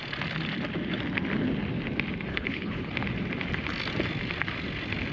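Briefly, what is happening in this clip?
Vehicle tyres rolling slowly over loose gravel: a steady crunching crackle of stones, over a low engine rumble.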